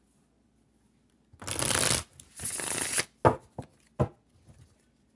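Tarot cards being shuffled in two short bursts, followed by three sharp taps.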